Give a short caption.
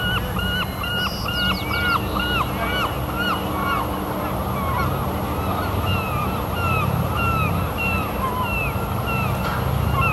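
A bird calling over and over.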